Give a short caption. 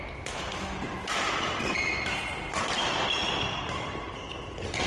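Badminton rally.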